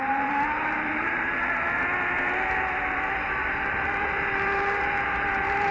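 Zipline trolley pulleys whining along the steel cable, the pitch rising over the first second or so and then holding steady, over a rush of wind on the microphone.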